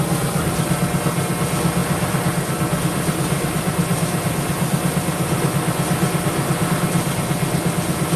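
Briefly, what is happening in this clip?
Hydraulic press's pump unit running steadily, a low hum with a rapid, even pulsing, while a leaf-spring bushing is pressed.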